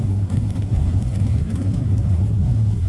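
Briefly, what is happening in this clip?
Cruiser motorcycles rolling slowly past with a loud, low, steady exhaust note.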